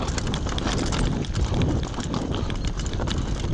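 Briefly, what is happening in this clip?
Downhill mountain bike clattering over a loose rocky trail: tyres crunching on stones and the bike rattling with a constant, uneven run of knocks, over a low wind rumble on the microphone.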